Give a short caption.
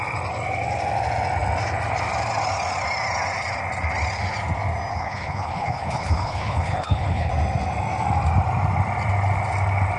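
Electric motor and gearbox of a WPL C44KM RC crawler truck whining steadily as it crawls over rock.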